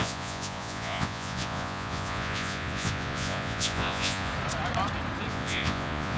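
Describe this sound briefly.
A basketball bouncing on an outdoor court during a full-court pickup game, heard as sharp thuds at irregular intervals, with players' voices and shouts in the background.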